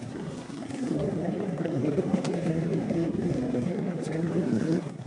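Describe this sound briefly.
Fishing boat's engine running under wind and sea noise.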